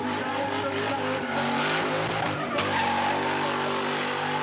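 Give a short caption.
A car engine held at high revs while the tyres squeal through a drift.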